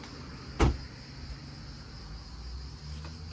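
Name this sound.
car hatch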